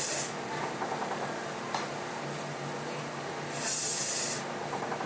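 1910 Allis-Chalmers single-cylinder Corliss steam engine running slowly. It gives a steady mechanical hum, a loud hiss of steam near the start and again about four seconds later, and a sharp click about two seconds in.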